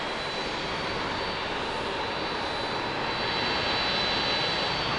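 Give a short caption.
Boeing 787-8 Dreamliner's twin GEnx jet engines on landing: a steady rush with a high whine on approach, growing louder as it comes down onto the runway.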